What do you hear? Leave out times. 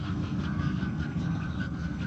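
Steady low engine-like drone.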